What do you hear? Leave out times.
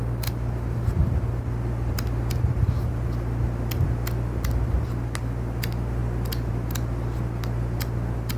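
Pages of a 6 x 6 inch scrapbook paper pad being turned and handled: scattered light crisp paper clicks and rustles, over a steady low hum.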